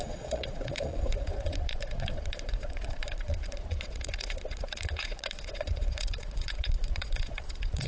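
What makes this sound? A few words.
air bubbles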